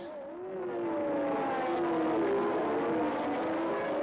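A field of 1979 Formula One race cars at full throttle, several engine notes overlapping and rising and falling in pitch as the cars accelerate and change gear. The sound dips at first and swells about a second in.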